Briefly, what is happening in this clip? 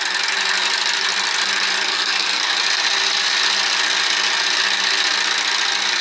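Small tea-light-heated hot-air Stirling engine running fast, its piston, connecting rod and belt-driven LED generator making a steady, rapid mechanical whirr and clatter with a faint hum.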